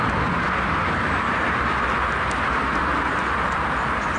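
Steady outdoor background noise, an even distant hiss that fades slightly, with a few faint bird chirps near the end.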